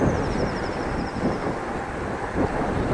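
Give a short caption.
Wind noise on a bike-mounted action camera's microphone while cycling: a steady low rushing rumble.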